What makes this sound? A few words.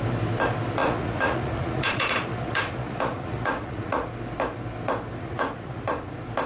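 hammer on anvil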